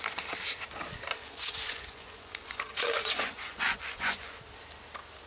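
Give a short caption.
Honeybees humming steadily around an opened wooden hive. Several short hissing puffs come from a bellows bee smoker, with wooden hive boards being handled.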